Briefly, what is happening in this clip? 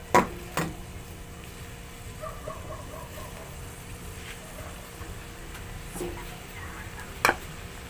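A metal spatula stirs and scrapes a steel wok of pork and shrimp just deglazed with a cup of water.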